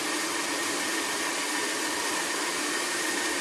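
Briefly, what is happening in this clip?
Stone bead fine milling machine running: a steady hissing grind of gemstone beads being rounded in its bowl, with a faint steady whine.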